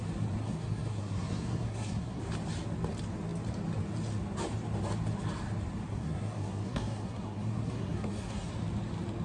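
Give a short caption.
A steady low hum, with scattered light clicks and rustles of dry rice grains being scooped with a small cup inside a plastic jar.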